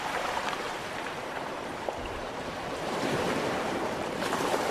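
Ocean waves washing on a shore, a steady rushing that swells about three seconds in.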